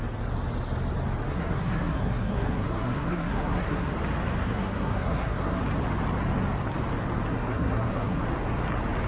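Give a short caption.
Car driving along a city road.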